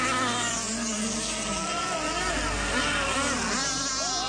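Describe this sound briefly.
Several radio-controlled racing powerboats running together, their motors making a high whine that rises and falls as the boats speed up, turn and pass.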